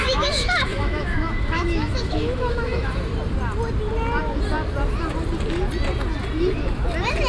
essen, city park, playground
At a children playground in the city park in the early evening in late spring time.
Projekt - Klangpromenade Essen - topographic field recordings and social ambiences
Essen, Germany, 9 June 2011, ~23:00